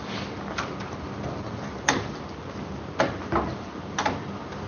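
Pen tapping and writing on paper on a desk: a handful of short, light taps at irregular intervals over a faint steady room hum.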